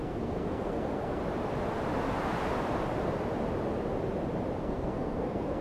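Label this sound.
rushing noise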